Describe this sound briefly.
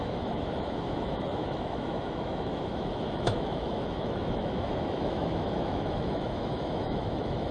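Sea surf washing over rocks, mixed with wind on the microphone.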